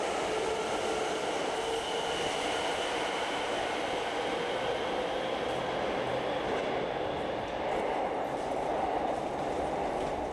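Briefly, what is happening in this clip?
Hankyu 3300 series electric train pulling out of an underground station. Its motors whine steadily upward in pitch as it accelerates, and wheels click over the rail joints as the cars go by.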